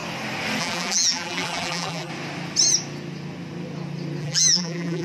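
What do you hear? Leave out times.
Male Van Hasselt's sunbird (kolibri ninja) giving short, sharp, high chirps.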